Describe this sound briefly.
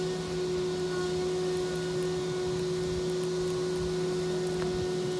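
Steady insect buzzing from hornets and wasps in flight, an even hum held at one pitch, with a few faint high ticks.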